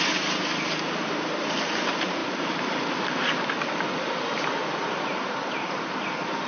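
Steady outdoor background hiss with soft, brief rustles and a few faint, short falling chirps near the end.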